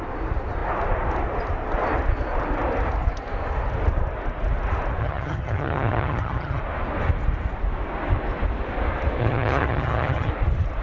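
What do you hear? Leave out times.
Jet engine noise from a Boeing 737-800's CFM56 turbofans as the airliner rolls along the runway: a steady roar over an uneven low rumble.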